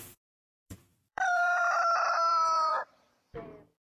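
A single long crow, like a rooster's, held steady for about a second and a half with a slightly falling pitch. A short falling note follows near the end.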